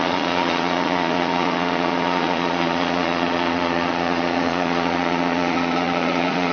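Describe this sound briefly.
Tractor engine running steadily under load, driving a GROWI three-point PTO slurry mixer through its spinning PTO shaft while the mixer churns a slurry pit.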